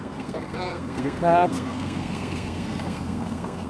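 A man's voice briefly says a greeting in Thai about a second in, over a steady low rumble of outdoor background noise.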